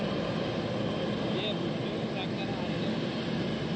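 Boeing 777-300ER's GE90 turbofan engines running at taxi power: a steady, loud rush.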